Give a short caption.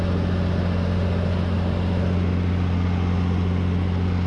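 John Deere 3350 tractor's diesel engine running steadily under load while harvesting corn with a Zmaj 222 corn picker.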